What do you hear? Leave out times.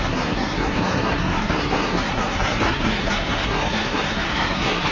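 Passenger train in motion, heard from inside a carriage at an open window: a steady rumble and clatter of wheels on the rails.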